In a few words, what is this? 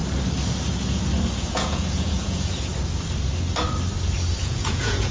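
vegetable peeler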